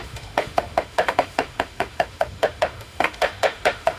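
Cleavers chopping on thick round wooden chopping blocks, a quick steady run of knocks, about five a second, as garlic is minced.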